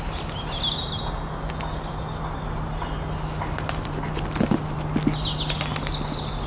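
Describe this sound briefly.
Woodland ambience.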